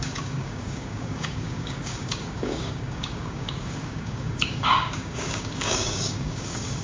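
Close-up chewing and wet mouth clicks of someone eating a cooked tiger prawn, with two louder wet smacks about four and a half and five and a half seconds in. A low steady hum underneath.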